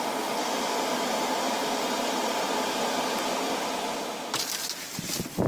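Steady rushing of blizzard wind and blowing snow. Near the end it turns into uneven, louder gusts buffeting the microphone.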